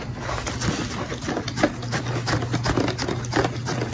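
A dog sniffing and nosing at a cardboard advent calendar compartment to get at a treat, with irregular small taps and clicks.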